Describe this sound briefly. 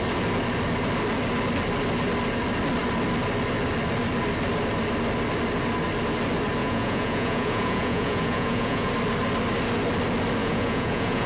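Steady, loud engine drone of a rail vehicle running along the track, unchanging throughout.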